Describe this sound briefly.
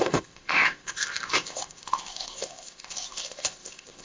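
Glossy slime being worked by hand, giving off sticky crackles, clicks and squishy pops in uneven clusters.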